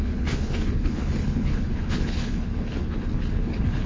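Houseboat engine running with a steady low rumble and hum, the boat under way. A few faint light clicks sound over it.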